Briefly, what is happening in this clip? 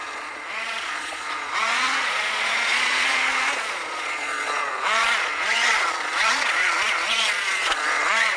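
Small nitro (glow-fuel) engine of a Redcat Racing RC buggy running. Its pitch rises and falls over and over as the throttle is worked.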